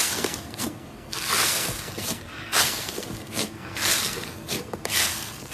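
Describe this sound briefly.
Hands pressing and kneading bubbly foam slime: repeated soft squishing presses full of small crackles as air bubbles in the slime pop.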